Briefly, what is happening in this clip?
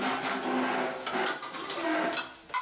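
Dishes and cutlery clattering in many small knocks and clinks, with indistinct voices at times.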